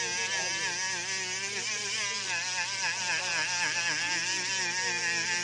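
Small handheld rotary tool spinning a buffing wheel against a carbon-fibre surface, its motor whine wavering up and down in pitch as the wheel is pressed and eased.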